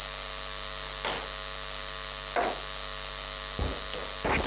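Steady low electrical mains hum, with a few faint short knocks scattered through it.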